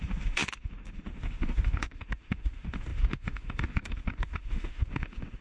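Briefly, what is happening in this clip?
A Labrador running hard with a camera on its back: a fast, irregular stream of thumps and knocks from its footfalls and the jolting mount, over a heavy low rumble.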